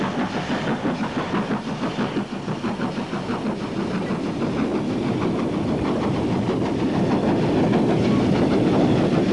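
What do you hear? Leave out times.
Steam-hauled freight train passing, its wagons clattering over the rail joints in an even rhythm.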